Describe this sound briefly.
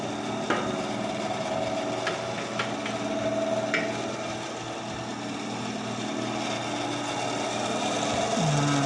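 TORQ BS250 10-inch band saw running with no load: its induction motor hums steadily and the blade and rubber-tyred wheels whir.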